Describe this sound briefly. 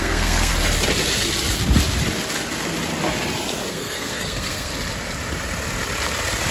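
Off-road 4x4's engine running under load as it pushes through wet monsoon mud, with a steady hiss over it.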